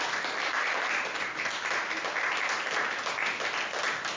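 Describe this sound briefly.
Audience applauding.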